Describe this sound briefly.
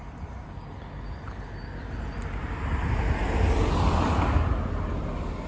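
A car drives past.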